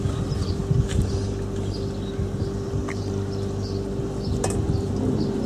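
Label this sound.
chirping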